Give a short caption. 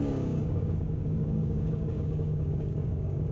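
Supercharged V8 of a 2006 Corvette heard from inside the cabin while driving: a steady cruising drone.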